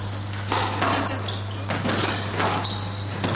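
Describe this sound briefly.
Squash rally: repeated sharp thuds of the ball off rackets and the walls, with short high squeaks of shoes on the court floor, echoing in a large hall.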